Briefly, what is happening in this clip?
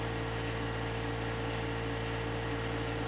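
John Deere compact tractor's diesel engine running steadily while the 260B backhoe's hydraulics are worked to recheck the new thumb's hose fittings for leaks.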